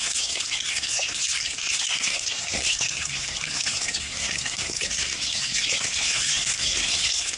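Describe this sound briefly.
Water trickling steadily into a koi pond.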